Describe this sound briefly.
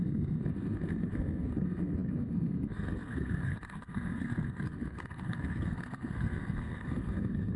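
Adventure motorcycle engine running on the move, with wind rushing over the on-board microphone; the level rises and falls a little along the way.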